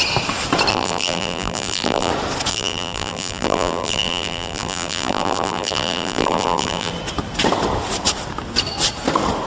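Tennis rally on an indoor hard court: sharp racket strikes on the ball about every second and a half, with short high sneaker squeaks on the court surface between shots.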